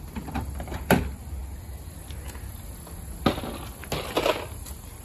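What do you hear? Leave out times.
Plastic trim panels under a Tesla Model Y's front-trunk lid being handled and pulled off.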